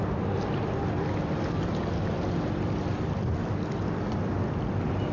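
Steady outdoor background noise over the water, with a faint, low, steady hum that fades out near the end.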